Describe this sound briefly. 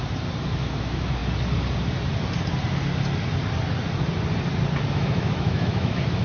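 Steady low outdoor rumble, like distant road traffic.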